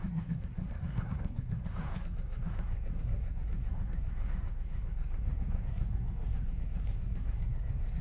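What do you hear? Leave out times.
Aixam Mega microcar's small diesel engine idling with a steady, rhythmic chug.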